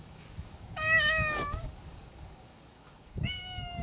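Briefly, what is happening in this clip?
Cats meowing.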